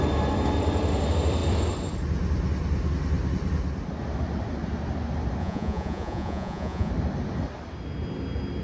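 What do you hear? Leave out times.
Passenger train standing at a station platform with its diesel locomotive idling in a low rumble.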